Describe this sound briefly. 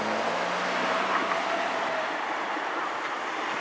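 KiHa 75 series diesel multiple unit moving slowly on a shunting move, its diesel engines running over a steady wash of noise.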